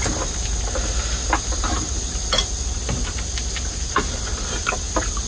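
A steady high-pitched insect chorus, with a few short clicks of chopsticks and spoons against stainless steel bowls.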